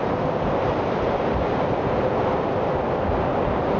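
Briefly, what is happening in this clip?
Steady rushing road and wind noise of a vehicle driving through a road tunnel.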